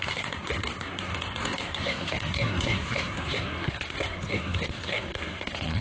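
Airsoft guns firing during a game: a quick, uneven run of sharp clicks and pops from several guns.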